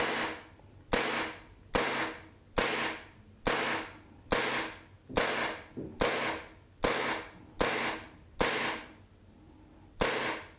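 Umarex Beretta M9A1 CO2 blowback BB pistol fired semi-automatically, about thirteen sharp shots a little under a second apart, each followed by a short echo. There is one longer pause shortly before the end.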